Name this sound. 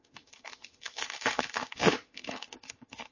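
card pack wrapper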